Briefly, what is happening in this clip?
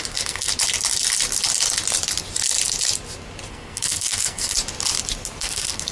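Thin plastic wrappers on trading-card packs crinkling and tearing in a run of irregular crackles as they are handled and opened, over a faint low steady hum.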